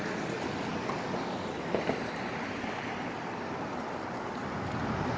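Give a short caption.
Steady city street background noise, a hiss of traffic with no distinct passing vehicle.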